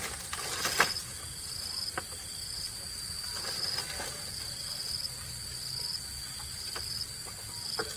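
Insects trilling steadily at a high pitch, pulsing about once a second, with a few faint clicks and knocks of handling now and then.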